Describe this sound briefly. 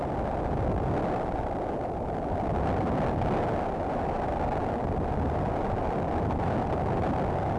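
Loud, steady wind buffeting on the camera's microphone while riding downhill on a snowboard, running at full level so the recording overloads.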